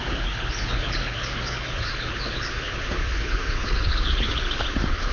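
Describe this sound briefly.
Small songbirds calling in short high chirps.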